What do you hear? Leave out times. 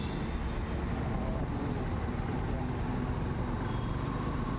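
Dense city traffic: engines running and road noise close by, with many short horn toots from surrounding vehicles scattered throughout.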